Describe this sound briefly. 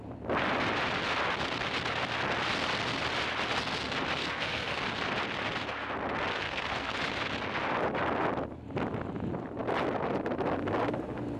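Wind rushing over a motorcycle-mounted action camera's microphone, with the flat-twin engine of a BMW R1200GS running steadily underneath.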